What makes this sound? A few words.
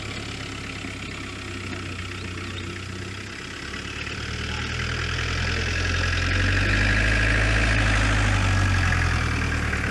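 vehicle engine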